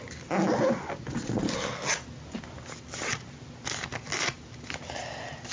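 Sheet of origami paper rustling and crinkling as it is folded and creased by hand against a tabletop, in short irregular bursts.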